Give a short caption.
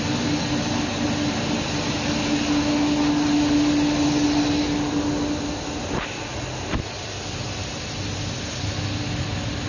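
Single-screw plastic recycling granulating line running.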